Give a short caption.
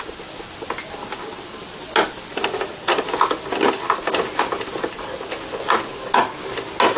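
A screwdriver backing screws out of the plastic back cover of an HP Envy 23 all-in-one PC. It makes irregular clicks and taps of the tool and fingers on the plastic, with a few short scraping stretches.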